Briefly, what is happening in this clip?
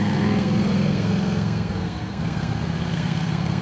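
Road traffic passing.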